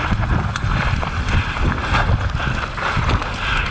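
Mountain bike rolling fast down a dirt trail: a steady rumble of knobby tyres on dirt and wind buffeting the microphone, with irregular clattering as the bike jolts over bumps.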